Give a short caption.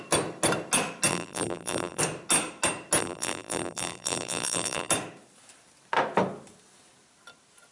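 Screwdriver and metal parts working on a cast-iron No. 4 bench plane during reassembly.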